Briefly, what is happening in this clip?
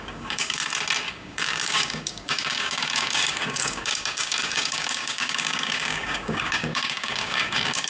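Oware seeds clicking and clattering into the hollowed pits of a wooden oware board as they are picked up and sown one by one.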